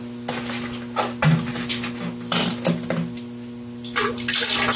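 White vinegar poured in a thin stream from a plastic jug into a stainless steel sink of water, splashing from about four seconds in, after a few small clicks and knocks of the jug being handled. A steady low hum runs underneath.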